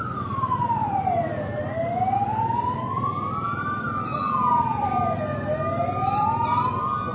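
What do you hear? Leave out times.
Emergency-vehicle siren wailing.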